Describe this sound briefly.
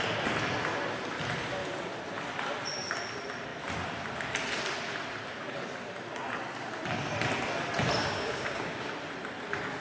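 Table tennis balls clicking off bats and tables at several tables at once, an irregular stream of sharp clicks, with frequent short high-pitched squeaks and a background of voices.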